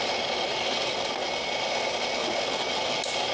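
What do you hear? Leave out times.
Gaggia Velasca super-automatic espresso machines running mid-cycle with a steady mechanical whir.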